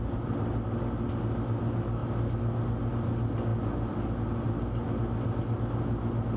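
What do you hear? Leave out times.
Steady machinery hum made of several steady tones, with a few faint metallic clicks from pliers working at the fan motor's mounting bolts and wires.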